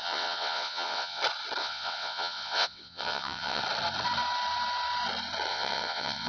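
Portable three-band radio's speaker hissing with static as the tuning knob is turned between stations, with crackles, a brief dropout about two and a half seconds in, and a short steady whistle about a second later.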